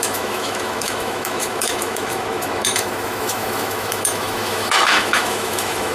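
Wooden spatula stirring thick masala in a non-stick pan, with scattered light taps and scrapes, and a louder clatter of a metal spoon set down in a small bowl a little over four and a half seconds in.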